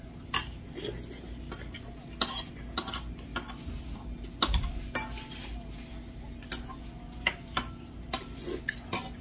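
Metal spoon and chopsticks clinking and scraping against a stainless steel bowl while eating: a scattered series of short, sharp clinks, about one a second, over a faint steady hum.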